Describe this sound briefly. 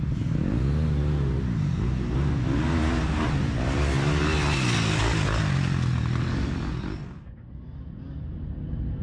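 Dirt bike engines revving and shifting as several riders come down the trail and pass, the engine pitch rising and falling over and over.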